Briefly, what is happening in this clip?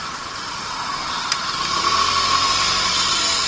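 Lance Havana Classic 125 scooter's small single-cylinder four-stroke engine running while riding in traffic, mixed with wind and road noise.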